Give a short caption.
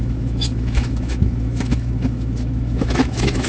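Household items being picked up and set down on a granite kitchen countertop: scattered knocks and clatters.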